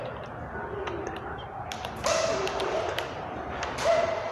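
Keys of a handheld calculator being pressed: a scatter of light clicks, with two louder, noisier sounds about two and four seconds in.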